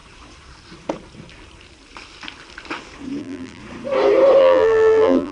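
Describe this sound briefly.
African elephant trumpeting.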